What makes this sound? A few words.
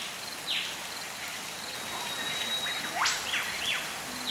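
waterfall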